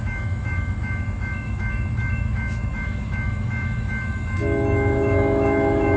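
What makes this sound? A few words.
train horn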